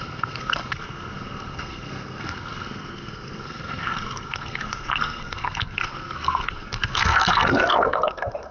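Sea water lapping and sloshing against a camera held at the waterline, with small splashes and drips. Near the end the camera goes under, and a louder burst of bubbling and gurgling follows.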